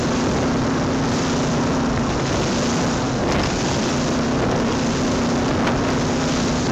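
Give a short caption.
Cigarette-type offshore powerboat running steadily at high speed, its engine a constant loud hum, with wind buffeting the microphone.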